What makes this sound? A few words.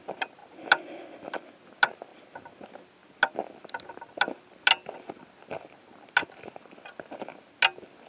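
footsteps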